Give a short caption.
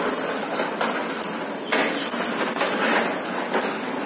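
Hard plastic wheels of a child's ride-on toy car rolling and rattling over a tiled floor as it is pushed.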